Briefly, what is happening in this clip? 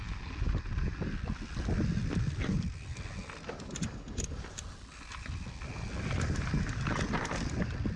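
Mountain bike riding down a dirt singletrack: tyre rumble over the rough trail and wind buffeting the microphone, with scattered clicks and rattles from the bike over bumps.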